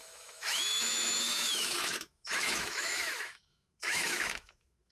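Impact wrench running a 19 mm socket to tighten a suspension bolt: one long burst with a steady whine that drops as it stops, then two shorter bursts.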